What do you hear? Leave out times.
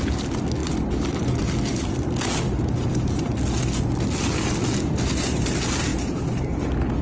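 Packaging being opened by hand: long stretches of tearing and crinkling wrapping, broken by a few sharp clicks.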